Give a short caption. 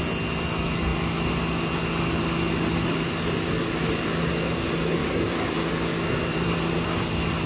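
Electric pressure washer running, a steady motor whine with the hiss of the water spray.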